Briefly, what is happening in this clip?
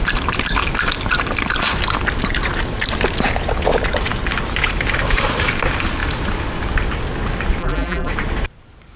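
Small maltipoo dog crunching and chewing dry food from a plastic bowl, with sharp irregular crunches.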